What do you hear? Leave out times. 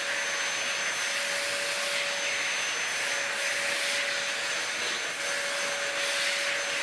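Vacuum cleaner running steadily through a hose and brush attachment being drawn over a dog's short coat, a constant drone with a steady whine over it.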